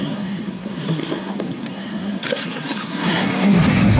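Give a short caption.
Boat ambience.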